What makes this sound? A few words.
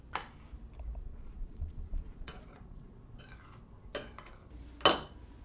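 cutlery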